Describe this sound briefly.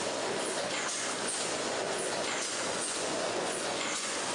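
Automatic horizontal packing machine running steadily.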